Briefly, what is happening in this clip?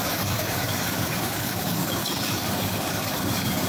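Automatic bottle washing and label-removing machine running with a steady mechanical clatter.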